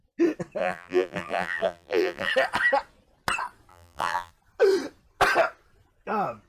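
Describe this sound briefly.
A person laughing helplessly in quick bursts.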